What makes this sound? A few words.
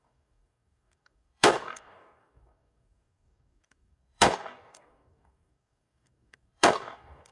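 revolver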